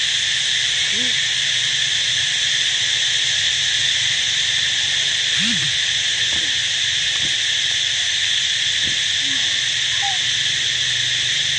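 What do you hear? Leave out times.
Steady, unbroken high-pitched drone of a tropical insect chorus. A few faint short calls sound beneath it.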